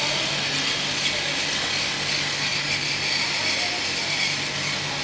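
Battery-powered toy Thomas trains whirring steadily as their small motors drive them along plastic track.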